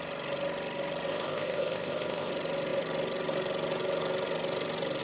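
Scroll saw running steadily, its reciprocating blade cutting through a strip of wood as it is pressed down on the table and fed slowly into the blade.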